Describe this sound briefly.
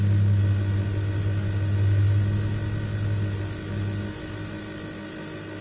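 Power Smokeless Grill running: a steady electric hum and fan whir, with a faint sizzle of pork steaks on the hot grate.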